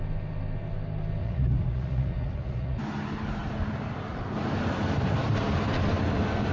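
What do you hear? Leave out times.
Tractor diesel engine running steadily, heard from inside the cab while the loader works.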